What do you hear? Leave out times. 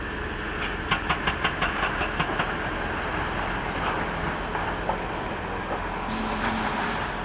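Diesel engines of heavy quarry machinery running, a wheel loader and an excavator, with a steady rumble.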